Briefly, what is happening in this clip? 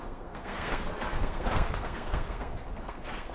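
Small pieces of pine being handled and fitted against a wooden frame.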